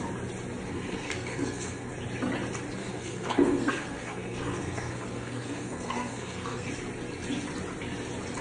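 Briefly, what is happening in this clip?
Tap water running steadily into a bathroom sink while a face is rinsed of facial-wash lather, with splashes now and then as water is cupped onto the face.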